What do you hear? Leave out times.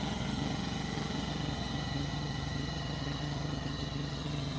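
Walk-behind cultivator with a plastic-mulch laying attachment, its small engine running steadily while it lays film over potato ridges. The loudness jumps up and down abruptly several times.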